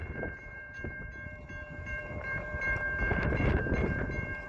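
Railway crossing warning bell ringing at a steady beat, over a low rumble that grows louder about three seconds in.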